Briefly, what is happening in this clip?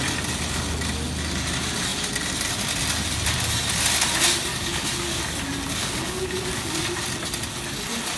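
Wire shopping cart being pushed across a smooth store floor, its wheels rolling with a steady low rumble.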